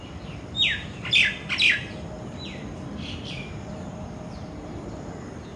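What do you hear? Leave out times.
Small birds chirping: short, quick chirps that fall in pitch, repeated faintly throughout.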